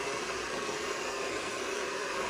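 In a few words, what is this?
blender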